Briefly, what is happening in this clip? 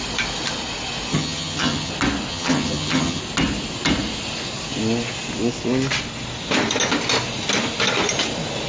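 Metal hand tools clicking and knocking on the brake caliper bolts as they are loosened.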